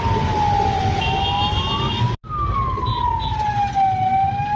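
Ambulance siren wailing, its pitch slowly rising and falling, heard from inside the ambulance over steady road noise. It breaks off for a moment about halfway through and then carries on.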